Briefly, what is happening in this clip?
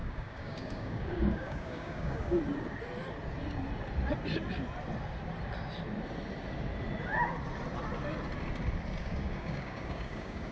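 Wind buffeting the microphone of a camera on a Slingshot reverse-bungee ride capsule as it swings and tumbles in the air, a continuous low rumble. A few brief, faint voice sounds from the riders come through it.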